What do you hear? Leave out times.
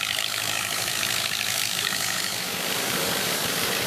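An antique pull-type combine and its tractor running steadily in the field.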